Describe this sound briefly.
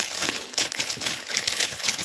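Plastic and paper crinkling and rustling under handling.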